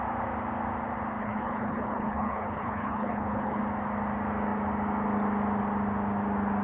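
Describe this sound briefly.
Claas Lexion 750 combine harvester working in maize.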